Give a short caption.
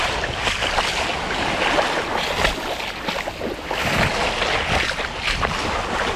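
Small waves washing up on a sandy beach, mixed with wind buffeting the microphone.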